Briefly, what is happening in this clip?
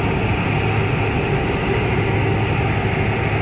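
Twin-turboprop engines of a small high-wing airliner droning through the cabin, with a steady low propeller hum.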